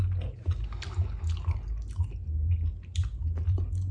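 A person chewing a mouthful of soft stewed carrot with the mouth closed, making small, irregular wet clicks and squelches.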